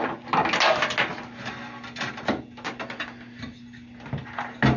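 Clicks and knocks of cables and connectors being handled at a bench power supply, loudest about a second in and again near the end, over a faint steady hum.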